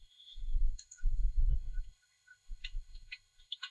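Computer keyboard keys tapped in quick irregular runs as a phone number is typed, giving short clicks with dull low thuds.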